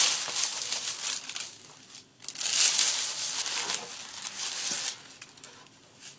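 Rustling and crinkling of packaging and a cotton dust bag as a boxed handbag is lifted out and handled: two louder bouts of rustling, the second starting nearly two and a half seconds in, then softer handling noise.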